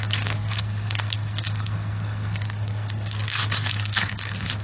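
Foil wrapper of a Topps baseball card pack crinkling and tearing as it is worked open by hand, in scattered crackles that grow denser and louder about three and a half seconds in. A steady low hum runs underneath.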